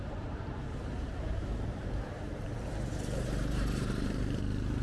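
Night street ambience with a steady low rumble; a motorbike's engine comes up and gets louder about three seconds in as it rides past.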